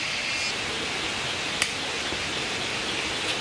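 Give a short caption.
Jungle ambience.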